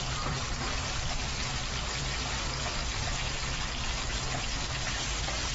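Shrimp heads and shells and a flounder rack sizzling and crackling in hot oil in a stainless steel sauté pan: a steady frying hiss, with a low steady hum underneath.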